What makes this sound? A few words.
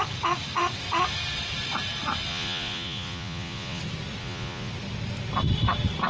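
duck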